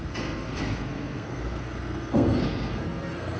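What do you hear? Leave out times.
CNC sheet-metal panel bender (folding center) working: a steady machine hum broken by several sharp knocks as the tooling moves and folds the sheet.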